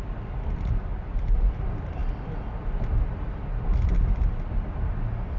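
Steady road and engine noise heard inside a car's cabin while cruising on a highway: a low rumble, with a few faint clicks.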